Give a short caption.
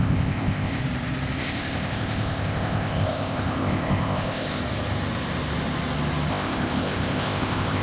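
A steady low engine hum from a nearby idling engine, under a wash of outdoor background noise. The pitch of the hum shifts slightly a couple of times.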